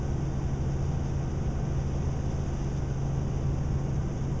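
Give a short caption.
Helicopter engine and rotor noise heard inside the cabin in flight: a loud, steady drone with a strong low hum.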